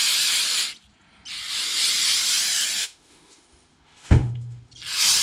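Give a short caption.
Aerosol brake parts cleaner spraying onto an automatic transmission valve body in bursts. It starts with a quick string of short squirts.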